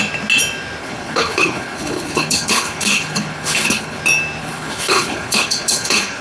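Light metallic clinks and taps, about a dozen at uneven intervals, some ringing briefly: piston rings being set into Superior aircraft cylinder bores and pushed down with a piston, metal on metal.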